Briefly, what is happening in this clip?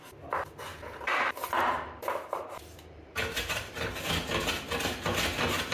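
A chef's knife cutting through a tomato onto a wooden chopping board in a few sharp chops, the loudest sounds here.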